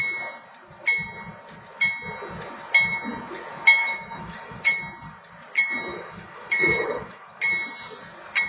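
Railroad grade-crossing warning bell ringing steadily, one clanging strike about every second, as the crossing signal is activated.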